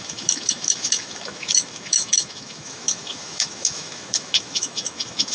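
Undissolved sodium hydroxide (lye) pellets in water tapping against a glass thermometer: faint, irregular light clicks, a few a second.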